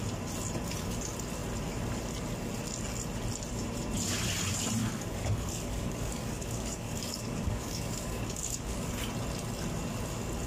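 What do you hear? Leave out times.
Tap water running into a metal pot of cabbage in a stainless steel sink as the cabbage is rinsed by hand.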